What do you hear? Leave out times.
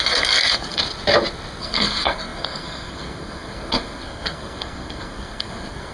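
Paper butter wrapper crinkling and rustling as a stick of butter is peeled over a stainless steel saucepan.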